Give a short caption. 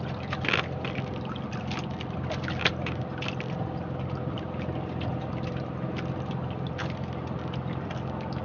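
Outrigger fishing banca's engine running steadily at trolling speed, a constant hum with water noise from the hull.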